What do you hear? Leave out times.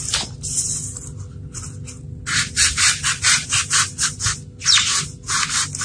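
Utility knife blade sawing back and forth through a block of expanded polystyrene foam: runs of quick rasping strokes broken by short pauses.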